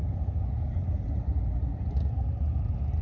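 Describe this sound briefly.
Harley-Davidson touring motorcycles' V-twin engines running at low speed as the bikes ride slowly past, a steady, deep engine sound.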